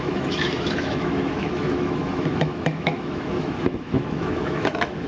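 Coffee poured from a ceramic mug into a clear plastic tumbler, followed by a few sharp plastic clicks as the tumbler is handled and its lid is fitted.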